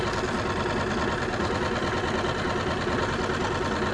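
Small 6 hp outboard motor running steadily, a fast even putter.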